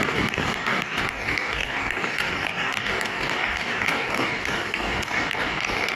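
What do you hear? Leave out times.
Audience applauding.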